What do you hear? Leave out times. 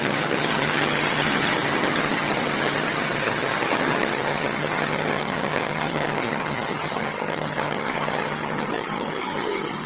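Heavy rain hissing down on a wet paved street, with car tyres swishing through standing water.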